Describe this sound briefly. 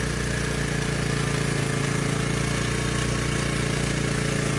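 Engine on a small fishing boat idling steadily, a constant even drone with no change in speed.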